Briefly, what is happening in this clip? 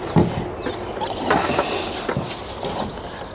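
A timber rafter being handled against the roof frame.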